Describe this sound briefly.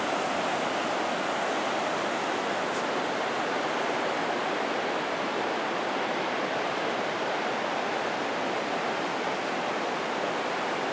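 Atlantic Ocean surf breaking on a sandy beach: a steady, continuous rush of waves.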